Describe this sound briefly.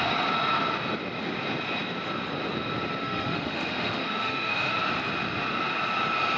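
Military jet engines running steadily at taxi power, a high whine over a broad rumble. First comes the single-engine F-35A Lightning II.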